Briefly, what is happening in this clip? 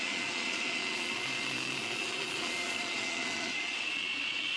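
iQ MS362 masonry saw running at full speed with a high steady whine.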